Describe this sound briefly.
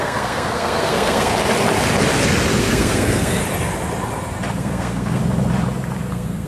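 Pickup truck driving past on a gravel road.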